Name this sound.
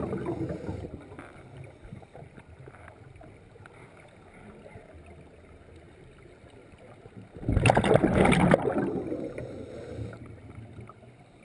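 scuba bubbles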